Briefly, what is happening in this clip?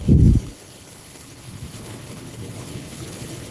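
Metal spoon clinking and scraping against a stainless steel saucepan and a wooden cutting board as chopped garlic, chillies and herbs are scraped into oil.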